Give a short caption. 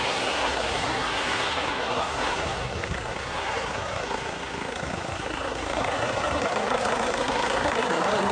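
Police helicopter flying low overhead: loud, steady rotor and turbine noise that swells and eases as it moves, its whine gliding in pitch as it passes.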